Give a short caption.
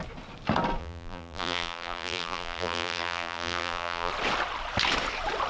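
Lake water sloshing and splashing against a pebble shore, with scattered short clicks and knocks.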